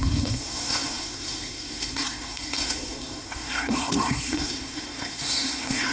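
A domestic cat meowing a few times, short high calls that rise and fall, the clearest a little after the middle. A sharp click about four seconds in is the loudest sound, and a low thump comes at the start.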